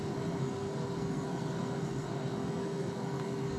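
Paula Deen 9.5-quart air fryer running, its fan making a steady whirring hum with one held tone. Near the end the basket drawer is pulled open with a click, which shuts the fryer off, and the fan's tone begins to drop as it winds down.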